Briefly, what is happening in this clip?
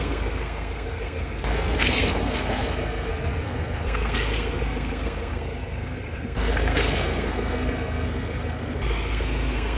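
A car tyre rolling over plastic cups and balls of water-gel beads: cracking plastic and squishing, crunching beads in several short takes. A car engine idles steadily under the later takes.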